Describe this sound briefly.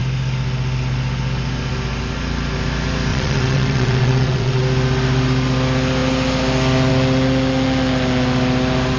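Wright Stander stand-on zero-turn mower running at mowing speed with its cutting blades spinning, a steady engine drone whose pitch shifts slightly as it works.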